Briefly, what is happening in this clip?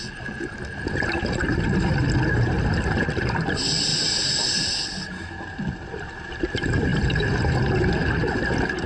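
Scuba diver breathing through a regulator underwater.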